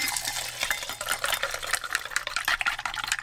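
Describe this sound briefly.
Earthenware pot set down on an induction hob with clinks.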